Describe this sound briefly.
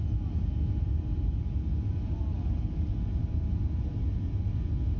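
Cabin noise inside a Boeing 737-700 taxiing: a steady low rumble from its CFM56 engines and the rolling airframe.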